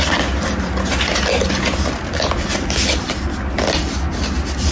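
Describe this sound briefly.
Small cardboard box being opened and handled by hand: scattered rustles, taps and sharp little clicks of the card flaps and a paper insert.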